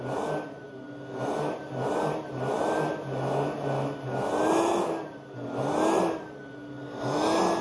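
Riccar R10S SupraLite upright vacuum running on carpet. Its motor hum is steady and wavers slightly in pitch, while the suction noise swells and fades every second or so as the vacuum is pushed back and forth.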